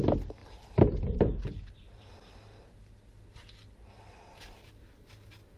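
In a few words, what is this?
hand tool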